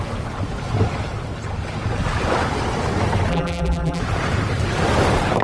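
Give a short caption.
Wind buffeting the microphone.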